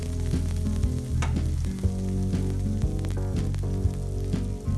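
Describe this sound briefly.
Garlic and onion sizzling in hot olive oil in a pan, stirred with a spatula that scrapes and clicks against the pan now and then.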